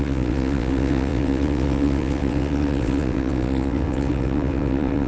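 Soy sauce poured from a bottle onto pork pieces in a steel pan, a steady splashing pour over a constant low hum.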